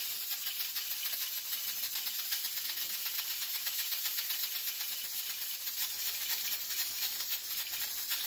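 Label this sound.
stovetop cooking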